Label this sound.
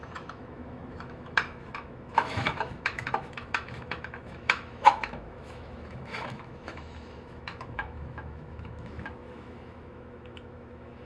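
metal parts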